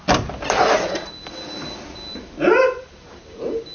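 A door's knob and latch clicking twice as the door is opened, with a short rustle as it swings. A little before the three-second mark comes one brief, pitched, yelp-like cry.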